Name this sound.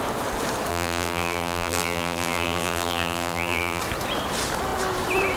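bird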